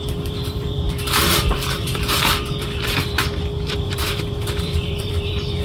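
Cat shifting about inside a wire-mesh live trap: scattered rustles and rattles, the strongest about one and two seconds in, over a steady hum.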